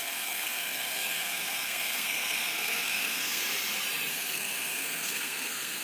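Glassworker's bench torch burning with a steady, unchanging hiss.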